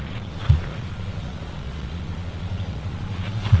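Steady low motor hum, with two soft low thumps, one just under a second in and one near the end.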